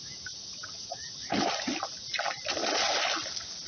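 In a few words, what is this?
fish splashing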